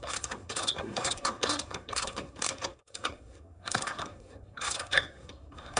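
Socket ratchet clicking in quick runs as it is worked back and forth, tightening a 13 mm exhaust mounting bolt on a motorcycle. The clicking is nearly continuous at first, then comes in shorter separate bursts after a brief pause about two and a half seconds in.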